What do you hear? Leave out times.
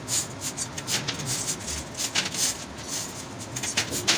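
Crimped steel wires clicking and clattering irregularly against a steel weaving jig as they are pulled and laid by hand, many small sharp ticks in quick succession.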